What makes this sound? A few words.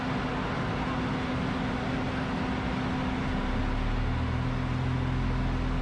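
paving machine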